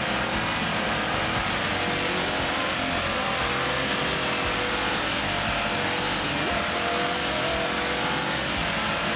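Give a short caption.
Engine of a modified rock-crawling Jeep running under load as it climbs a rock ledge, its revs rising and falling.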